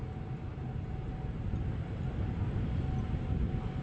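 Passenger train rolling slowly, heard from aboard the coach: a steady low rumble of the wheels on the rails and the running train.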